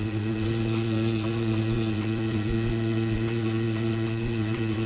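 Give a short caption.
CNC P6 rotary tattoo pen running at low voltage while lining on silicone practice skin: a steady motor hum.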